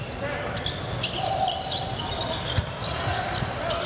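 Basketball game sound in an arena: a ball bouncing on the hardwood court and brief sneaker squeaks over a steady murmur of crowd voices.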